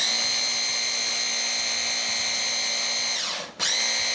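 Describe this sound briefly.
Electric hand-blender motor on a chopper bowl running with a steady high whine as it purees cooked chickpeas into hummus. It is pulsed.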